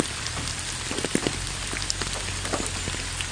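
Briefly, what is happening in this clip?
Steady rain falling on a wet asphalt road, with many separate drop hits scattered through an even hiss.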